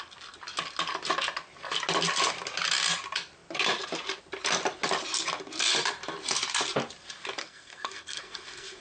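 Toy handcuffs, their chains and keys clicking and clattering against a glass tabletop as keys are fitted into the maze locks. The clicks are irregular, with louder clatters about two seconds in and again about five and a half seconds in.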